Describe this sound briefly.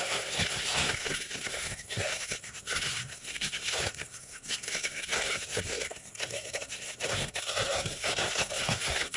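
Plastic courier bag and plastic wrapping crinkling and rustling as they are handled and opened.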